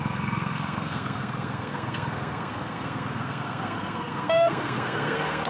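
A macaque gives one short, high squeak about four and a half seconds in, over a steady low rumble, with a couple of faint clicks just after.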